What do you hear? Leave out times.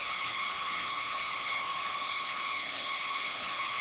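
DeWalt electric rotary buffer with a foam pad running at speed against a car's painted hood, giving a steady high whine.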